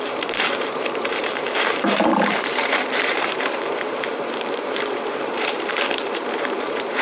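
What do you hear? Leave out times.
Cellophane wrap on a brick of firecrackers crinkling and tearing as it is cut with a knife and stripped off, with scattered clicks and knocks.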